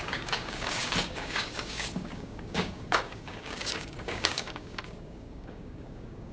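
A sheet of paper being handled and unfolded: a run of crisp rustles and crackles that dies away about four and a half seconds in.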